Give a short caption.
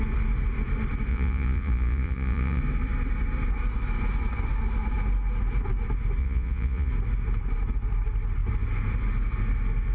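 Cobra roadster's engine running at road speed.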